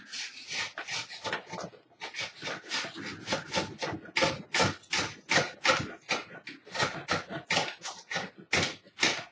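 Putty knife scraping in quick, repeated strokes, about two or three a second, across hardened casting material, with a couple of short breaks. The material has stuck to the mould's outer rim, which was not sprayed with release agent.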